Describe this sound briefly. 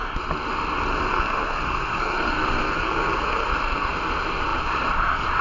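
Small skate wheels rolling steadily over an asphalt path, an even, rough rolling noise picked up right next to the wheels.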